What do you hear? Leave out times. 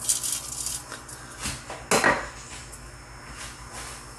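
A few light clinks and knocks of kitchenware.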